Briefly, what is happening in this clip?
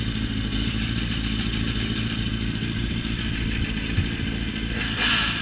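Sport motorcycles idling at a standstill, a steady low engine note that does not change.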